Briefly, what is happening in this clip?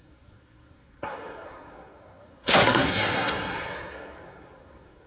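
Rifle fire at an outdoor range.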